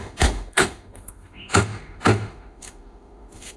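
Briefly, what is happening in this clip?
Handsaw cutting kerfs across a wooden board in two spells of rapid strokes.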